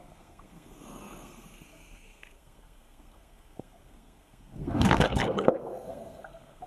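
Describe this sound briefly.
Scuba diver breathing through a regulator underwater.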